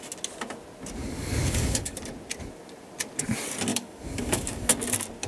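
A dual power-supply plug-in module being pulled out of a bay of a Tektronix TM5006 power frame by hand: scattered light clicks and knocks with a soft sliding scrape, as metal and plastic parts rub and tap.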